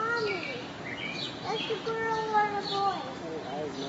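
People's voices with long, drawn-out high-pitched calls, and birds chirping.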